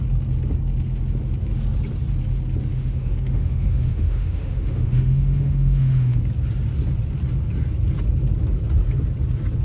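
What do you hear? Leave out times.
Car driving on a wet road, heard from inside the cabin: a steady low engine and tyre rumble.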